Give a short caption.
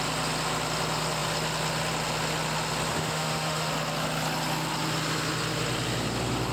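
John Deere 6081 inline six-cylinder diesel on a Sullair portable air compressor running steadily.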